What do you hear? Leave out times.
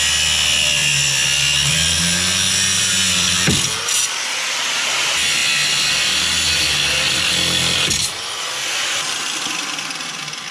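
Angle grinder with a cutoff disc cutting through rust-seized steel U-bolts on a truck's rear leaf-spring mount. It runs almost without a break, its pitch sagging and recovering as the disc bites into the metal.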